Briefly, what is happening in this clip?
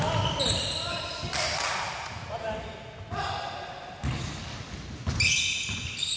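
Basketball dribbled and bouncing on a hardwood gym floor, with sneakers squeaking on the court and players' voices, all echoing in the large hall.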